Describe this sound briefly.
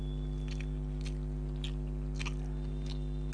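A person eating rice and fish curry by hand close to the microphone: chewing and mouth sounds with scattered sharp wet clicks and smacks, over a steady low hum.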